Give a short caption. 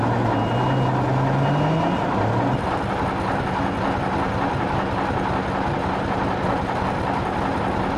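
Truck-mounted crane's diesel engine running steadily while the crane works.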